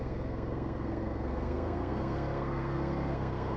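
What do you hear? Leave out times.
Yamaha Grizzly 700 ATV's single-cylinder engine running loud under load in low range, climbing a steep washed-out trail.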